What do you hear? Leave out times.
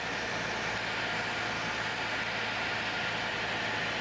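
Steady engine and propeller drone of a light piston-engined aircraft, heard inside the cabin.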